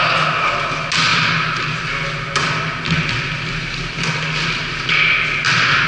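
A volleyball being struck by players' hands and arms: four sharp slaps a second or more apart, each echoing in a large hall.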